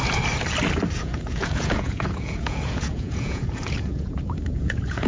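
Sea water lapping and sloshing close to the microphone, with a few short clicks or small splashes.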